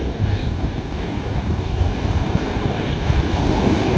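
Ocean surf breaking and washing in as a steady rush, with wind buffeting the microphone in low gusts.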